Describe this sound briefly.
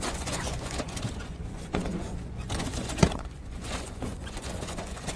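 Domestic pigeons cooing in a loft, with scattered sharp clicks and knocks throughout.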